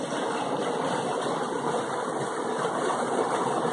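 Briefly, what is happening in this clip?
Small mountain waterfall and stream rushing over rocks: a loud, steady rush of water.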